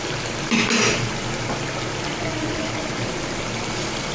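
Chicken masala bubbling and sizzling steadily in a metal cooking pot on high heat. A metal spatula knocks twice against the pot just under a second in.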